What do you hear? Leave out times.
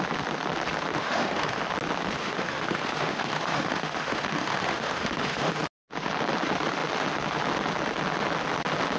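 Steady rain falling, with many close drop hits.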